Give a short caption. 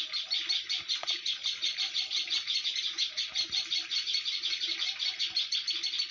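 Small birds chirping rapidly and without a break in high, thin notes.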